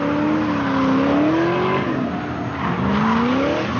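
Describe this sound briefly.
Chevy LS1 V8 swapped into a BMW E36 drift car, tuned to about 600 hp, revving over and over.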